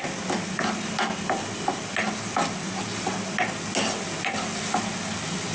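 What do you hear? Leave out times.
Plastic spatula tapping and scraping against a non-stick pan while stirring a thick coconut, green chilli and cumin paste frying in a little oil.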